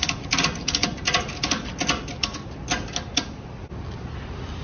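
Ratchet buckle of a tie-down strap being cranked tight, a fast run of sharp metallic clicks that stops about three and a half seconds in.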